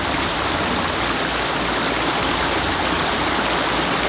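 Small woodland brook running over stones and little cascades: a steady rush of splashing water.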